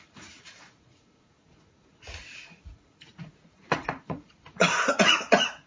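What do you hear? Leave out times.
A man coughing on spicy hot-wings-flavoured chips.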